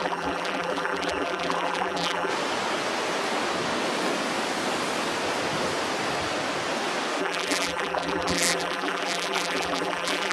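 Steady, even rushing noise that does not change, like running water, with a faint brief rustle near the end.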